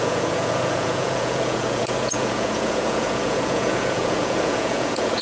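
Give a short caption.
Small scissors snipping the excess edges off a dried air-dry paper-clay moulding.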